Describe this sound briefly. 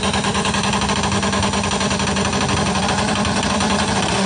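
Drag-race car engine running loudly and steadily with a rapid, pulsing exhaust note.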